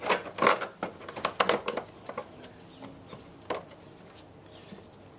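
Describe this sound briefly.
Knocks and clinks of a car battery being set into its plastic tray and its metal hold-down clamp being fitted with a wrench.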